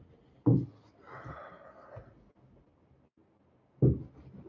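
Two sharp thumps about three seconds apart, with a soft breathy rustle between them.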